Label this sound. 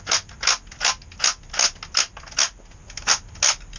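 clicking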